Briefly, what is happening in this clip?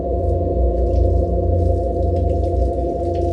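Dense drone of many sine-wave oscillators clustered around the pitches D-flat, F, G-flat, A-flat, B-flat and C, held as one steady low chord.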